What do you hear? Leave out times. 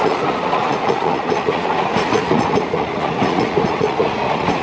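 Passenger coaches of an express train rushing past close by at speed, wheels clattering over the rail joints.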